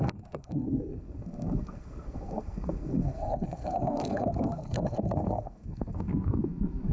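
Underwater sound through an action camera: muffled low water rumble and sloshing with scattered clicks and knocks. Near the end the camera breaks the surface and the sound opens up into hissing wind and water.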